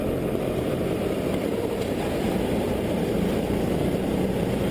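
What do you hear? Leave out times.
Go-kart engine running under throttle, heard onboard, its pitch rising and falling as the kart drives through the corners, with two brief dips in loudness.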